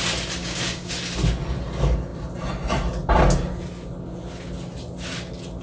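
Kitchen handling sounds as a cast-iron skillet is picked up and moved: a few light knocks and a heavier thump about three and a half seconds in, over a steady low hum.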